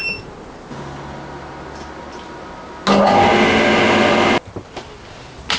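Workshop machines being switched on. About three seconds in, an electric motor starts, runs steadily for about a second and a half and stops abruptly. Near the end, a wood-dust extractor starts up with a loud rushing whine.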